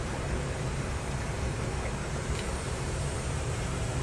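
Steady low outdoor rumble with no distinct events, while the flag folding itself makes no clear sound.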